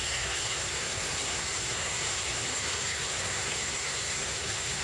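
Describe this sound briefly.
Steady rushing of a river's current.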